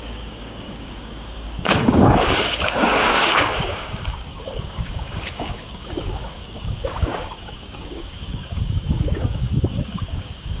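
A person jumping feet-first off a diving board into a swimming pool: a sudden loud splash about one and a half seconds in that lasts about a second and a half. It is followed by softer, irregular splashing and sloshing as he swims.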